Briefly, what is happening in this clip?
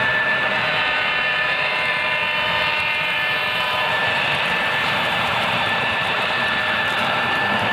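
HO-scale model freight train, led by several Union Pacific diesel locomotives, running past with a steady mechanical hum of several tones and a rolling noise.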